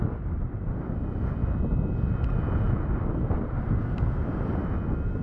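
Heavy rushing wind on the microphone of a paraglider descending fast in strong wind. It is a dense, steady roar, with faint thin high tones coming in about one and a half seconds in.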